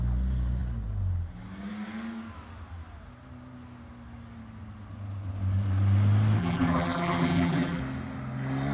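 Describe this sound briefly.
Porsche 911S 2.7 Targa's air-cooled flat-six through a Dansk sport exhaust, driving past at speed.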